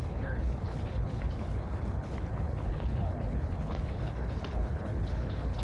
Black Rock City, Nevada, USA - Temple of Direction Burn
Perspective inside the safety perimeter at the extremely hot burning of the Temple of Direction at the culmination of the Burning Man event 2019. Recorded in ambisonic B Format on a Twirling 720 Lite mic and Samsung S9 android smartphone, downmixed into binaural